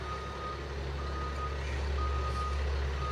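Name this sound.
backup alarm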